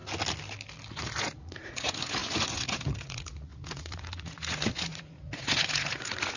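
Clear plastic bag crinkling and rustling as it is handled around a speaker, in irregular bursts with a few short pauses.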